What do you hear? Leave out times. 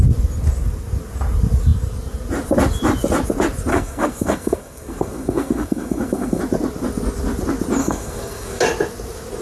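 Honeybees humming steadily over an opened hive.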